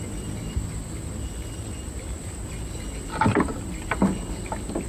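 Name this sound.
boat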